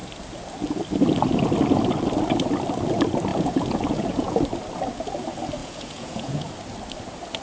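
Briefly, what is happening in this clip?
Scuba diver's exhaled bubbles from the regulator, heard underwater.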